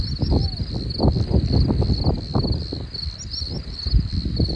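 Crickets chirping in steady pulsing trills, with irregular low knocks and rustles throughout.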